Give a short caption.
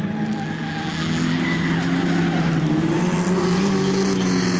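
Drift cars' engines revving up and down over and over as they are driven sideways, with tyre squeal beneath.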